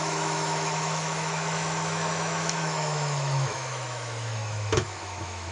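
Flexible-shaft Dremel-type rotary tool running with a brass wire brush on an aluminium engine cover, a steady motor whine; about three seconds in its pitch drops as the tool slows. A single sharp click about five seconds in.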